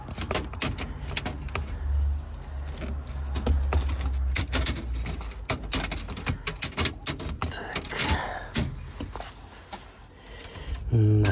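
Scissors cutting a slot in a plastic bumper grille, a run of sharp, irregular snips and clicks.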